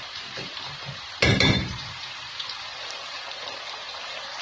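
Veal chunks and carrots sizzling in a pan over high heat, a steady hiss, with one short louder clatter about one and a half seconds in.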